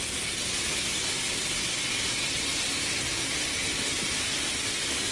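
Steady, even hiss with no other events: the background noise of a phone recording in a room.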